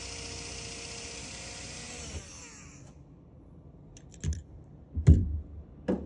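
Cordless drill running steadily as it drills out the aluminum wingtip end cap, then spinning down about two and a half seconds in. A few knocks follow, the loudest about five seconds in, as tools are set down in a plastic tool tray.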